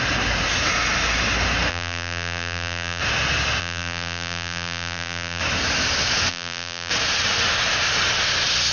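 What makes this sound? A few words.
steam locomotive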